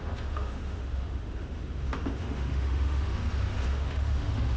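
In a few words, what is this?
engine rumble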